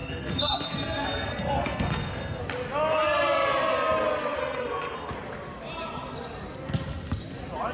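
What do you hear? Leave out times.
Volleyball being played in a large gym hall: players shout and call to each other, with sharp knocks of the ball being struck and bouncing on the hardwood floor, and short sneaker squeaks, all echoing in the hall.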